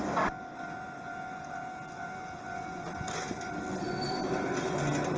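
Hankai Tramway Mo 351-type tram rolling slowly over a flat track crossing, with a steady, high, thin wheel squeal over the running noise. A louder noise cuts off abruptly about half a second in.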